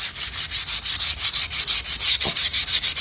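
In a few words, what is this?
sandpaper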